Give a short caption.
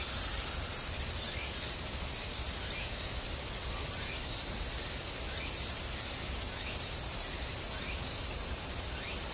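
Steady high-pitched insect chorus that runs unbroken, with a low rumble of wind underneath.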